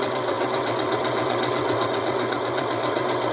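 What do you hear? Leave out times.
Electric domestic sewing machine stitching through layers of cotton fabric.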